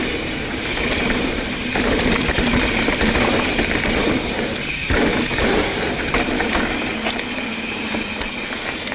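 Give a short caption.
Ibis Ripley 29er mountain bike riding fast down a rough dirt trail: steady tyre and wind noise broken by frequent knocks and rattles over roots and rocks, with a steady high buzz running through it.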